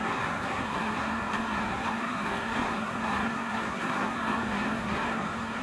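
Renault heavy dump truck's diesel engine running steadily at an even speed, with a constant hum.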